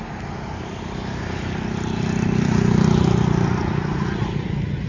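A car driving past on the road: engine and tyre noise grow louder to a peak about three seconds in, then fade.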